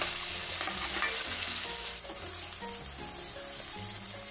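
Chopped onions and tomatoes sizzling in oil in a kadhai while a spoon stirs them, with a few sharp knocks and scrapes of the spoon on the pan. The sizzle is loud at first and drops away about two seconds in: the tomatoes are cooking down until soft.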